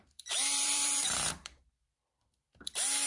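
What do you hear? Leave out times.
Cordless drill driving a screw in a door's latch plate.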